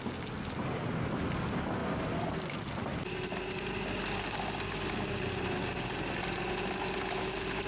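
Dump truck unloading fill earth: soil and stones sliding and tumbling out of the back with a crackling clatter, over the truck's running engine. About a third of the way through, a steady whine sets in and holds as the hydraulic hoist raises the bed.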